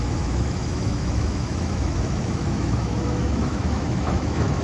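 Steady city street noise: a low, even rumble of road traffic with no distinct passing vehicle.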